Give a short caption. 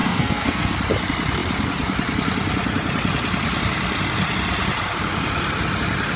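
Vintage tractor engine running steadily as it pulls a plough through the soil, easing slightly as it moves away.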